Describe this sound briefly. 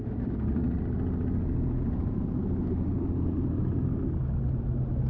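Bass boat's outboard motor running steadily as the boat goes under way, with wind rushing over the microphone.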